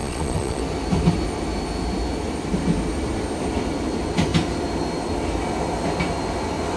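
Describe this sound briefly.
Nagano Electric Railway 3500-series electric train running, heard from inside the car, with a few clicks from the wheels over rail joints.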